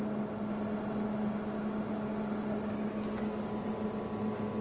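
Steady hum with a constant low tone and faint hiss from running bench test equipment, the cooling fans of the signal generator and oscilloscope.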